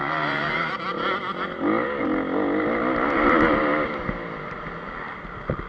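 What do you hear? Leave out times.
2014 Honda CRF250 motocross bike's four-stroke single-cylinder engine under hard riding, revving up and down as the throttle is worked.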